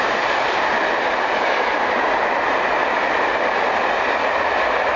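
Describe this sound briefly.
The steam whistle of LNER Peppercorn A1 Pacific 60163 Tornado blowing two long blasts as the locomotive approaches at speed.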